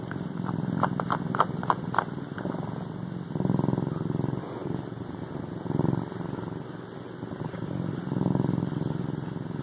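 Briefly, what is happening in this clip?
Bobcat purring steadily.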